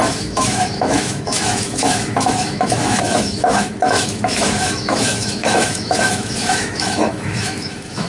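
Wooden spatula stirring green cardamom pods in a nonstick wok: the pods rattle and the spatula scrapes against the pan in irregular clicks, with a couple of sharper knocks about three and a half seconds in.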